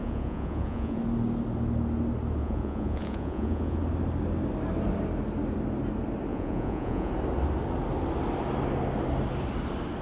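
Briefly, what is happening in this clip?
City street traffic: a steady wash of cars and engines running.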